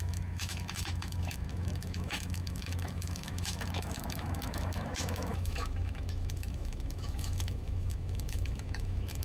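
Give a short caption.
Wood fire crackling in a homemade double-combustion fire pit, with irregular sharp pops over a low steady hum.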